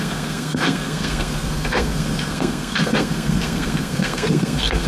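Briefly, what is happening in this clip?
Footsteps on wooden jetty planks.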